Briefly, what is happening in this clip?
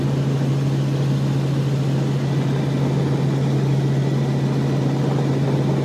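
Helicopter in flight heard from inside the cabin: a loud, steady drone of engine and rotor with a strong constant low hum.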